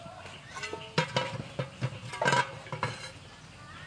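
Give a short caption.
Metal cookware clinking and knocking several times, with short pitched sounds in between.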